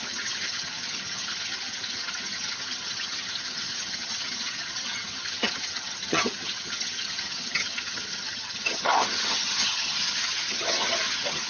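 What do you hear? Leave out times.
Chicken masala with potatoes sizzling steadily in a pan on a gas stove.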